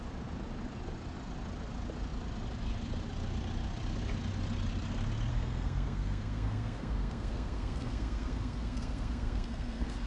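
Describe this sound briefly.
Road traffic on a wet street.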